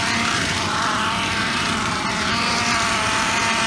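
A small battery-powered toy race car's electric motor whirring steadily as the car drives around a plastic race track.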